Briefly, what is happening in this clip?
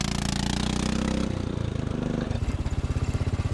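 Predator 420 cc single-cylinder four-stroke engine in a golf cart, running under load as the cart drives, with a loud exhaust. The owner finds it sputtering, as if it is not getting good fuel.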